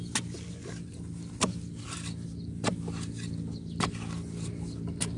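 A wooden stick jabbing and scraping into damp soil, digging out a crab burrow: five sharp strikes at an even pace, about one every second, over a steady low hum.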